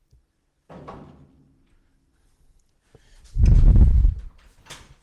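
Heavy low thud and rumble lasting about a second, a little past halfway, with a few sharp clicks after it, as the truck is let down and settles onto its lowering springs.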